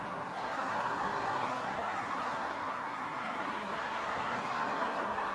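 Road traffic: a car driving past, its tyre and engine noise a steady rushing sound that swells and then falls away just before the end.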